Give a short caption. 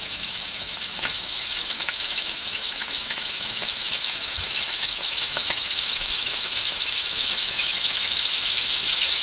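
Chopped onions sizzling steadily in hot oil in a frying pan.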